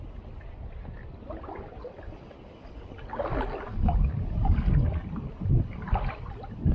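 Water sloshing and gurgling against a small boat on a river. About three seconds in, a run of irregular louder splashes and low thumps begins.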